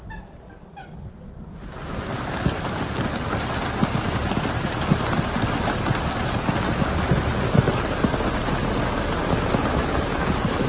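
Heavy rain falling on a sailing yacht: a dense, steady hiss of drops with many small scattered hits, starting abruptly about one and a half seconds in. Before it, a faint chirp repeats about twice a second.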